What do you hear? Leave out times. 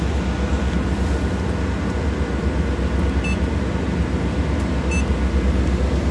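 Steady low hum of a stationary Urbanway 18 natural-gas articulated bus running at idle, heard inside the driver's cab, with a few faint clicks.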